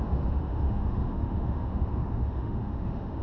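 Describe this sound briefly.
Steady road and engine rumble heard from inside a car cruising at motorway speed on a wet road.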